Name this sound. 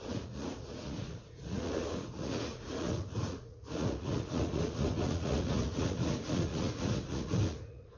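wall scraper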